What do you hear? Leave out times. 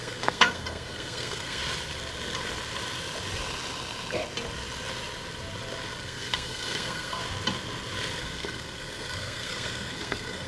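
Diced onion and celery sizzling in olive oil in a stainless steel pot while being stirred, with a few sharp clicks of the utensil against the pot.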